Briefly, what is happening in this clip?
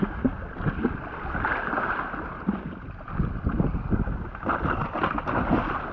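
Wind buffeting the microphone over water slapping against a jet ski's hull, with splashes from a hooked Spanish mackerel thrashing at the surface alongside.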